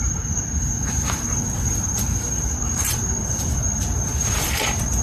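Insects trilling in one steady high-pitched note over a low background hiss, with a few faint ticks.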